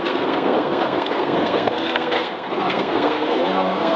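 Subaru Impreza N14 rally car at speed on a gravel stage, heard from inside the cabin. Its turbocharged flat-four engine runs under load beneath a dense, steady rush of tyre and gravel noise, with the engine note climbing near the end.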